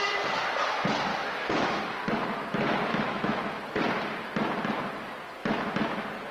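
Marching band drums striking loud single hits at an uneven pace, about one or two a second, each hit ringing out in a long hall echo.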